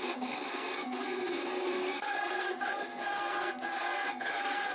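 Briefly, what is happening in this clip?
A hand-held turning tool cutting a spinning wooden vase blank on a 750 W BURT wood lathe: a continuous rough scraping and shaving sound over the lathe motor's steady hum.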